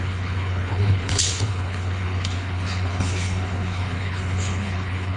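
Small clicks and taps of hands handling a plastic FPV drone frame and prop guards, with one sharp click about a second in and a few fainter ones after, over a steady low hum.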